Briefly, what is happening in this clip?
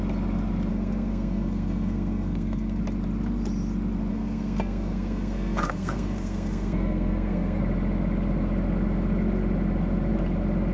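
Bobcat E10 mini excavator's small three-cylinder diesel engine running steadily under load while the machine tracks and digs, with a few knocks from the bucket and tracks.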